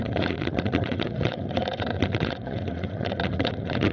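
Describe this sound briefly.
Mountain bike ridden fast down a dirt forest trail: a steady rumble and rattle of tyres and frame, broken by frequent sharp knocks over bumps and roots.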